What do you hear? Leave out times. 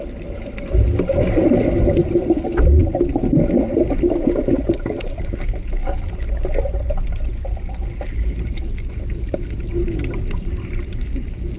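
Muffled underwater water movement heard through a sealed GoPro dive housing: uneven sloshing and gurgling surges as the camera is swept through the water.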